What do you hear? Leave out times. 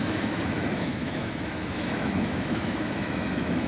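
Canadian Pacific freight train of covered hopper cars passing close by, its wheels rumbling steadily over the rails.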